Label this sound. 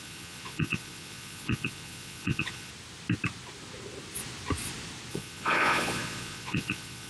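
clicks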